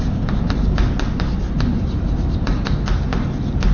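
Chalk writing on a blackboard: a rapid, irregular series of sharp chalk taps and strokes as characters are written.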